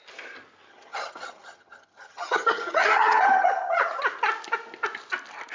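A few faint clicks, then loud laughter from about two seconds in.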